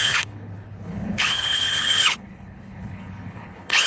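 Ridgid Octane R86011 1/2-inch brushless impact wrench, powered by a 4 Ah Octane battery, free-spinning with no load in short trigger pulls. Each pull gives a steady high whine that spools up and winds down. It is heard three times, about a second each: one ending just after the start, one in the middle, and one starting near the end.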